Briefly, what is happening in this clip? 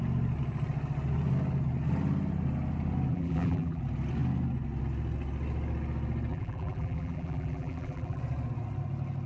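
Modified Jeep YJ race car's engine working hard on a steep rock climb, the throttle rising and falling in repeated bursts of revving.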